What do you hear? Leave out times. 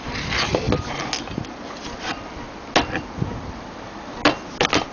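Cast-iron hand wheel and crank of an antique Willcox & Gibbs hand-crank sewing machine being handled: sharp clicks and knocks at irregular intervals.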